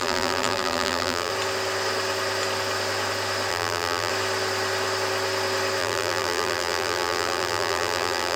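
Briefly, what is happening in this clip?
Milling machine running.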